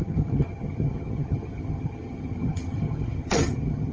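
Soft thumps and handling noise as someone moves about and picks up fabric, with one sharp knock about three and a half seconds in.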